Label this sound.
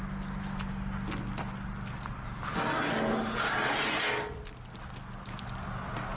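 footsteps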